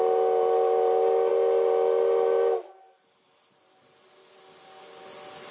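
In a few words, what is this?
steam locomotive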